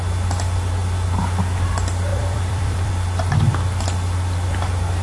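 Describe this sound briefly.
Computer mouse clicks, about five spaced out, over a steady low electrical hum.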